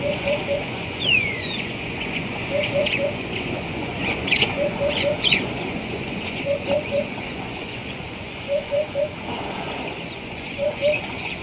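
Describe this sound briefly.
Outdoor bush ambience.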